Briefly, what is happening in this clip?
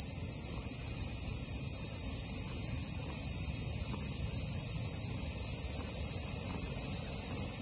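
A steady, high-pitched chorus of summer insects.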